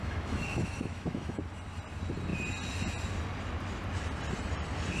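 CN double-stack container freight train rolling past: a steady low rumble of wheels on rail. Several knocks come in the first two seconds, and three brief high wheel squeals sound, near the start, in the middle and near the end.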